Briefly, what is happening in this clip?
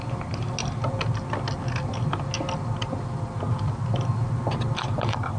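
Scattered light clicks and handling noises from a hand on a motorcycle's handlebar controls, over a steady low hum.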